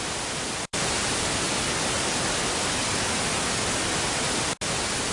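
A steady, even hiss like white noise, with no tone or rhythm. It cuts out for an instant about half a second in and again near the end, and is a little louder between the two cuts.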